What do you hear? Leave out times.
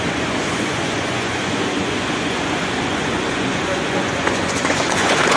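A steady hiss.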